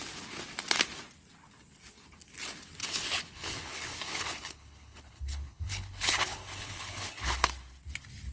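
Corn leaves and husks rustling and tearing as ears of corn are picked by hand, with a series of short, sharp snaps.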